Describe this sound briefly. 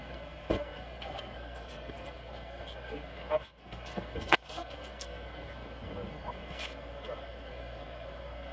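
Hand work on a bench over a steady background hum: scattered clicks and knocks of small parts being handled.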